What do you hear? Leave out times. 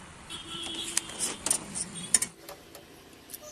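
A motor vehicle running nearby.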